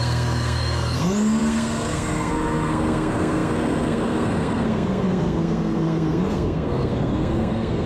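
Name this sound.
jet ski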